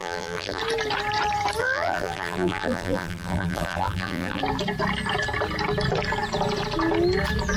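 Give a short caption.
Wet squishing of watermelon pulp squeezed by hand through a steel mesh strainer, with juice trickling into a steel pot, and frequent small clicks and knocks against the steel vessels.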